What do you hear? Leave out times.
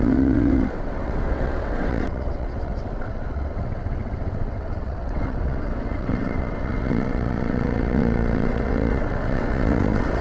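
Hero XPulse 200's single-cylinder engine running as the bike is ridden along the road.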